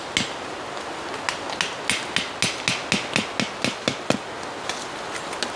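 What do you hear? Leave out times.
Sharp knocks and taps from tool work by hand.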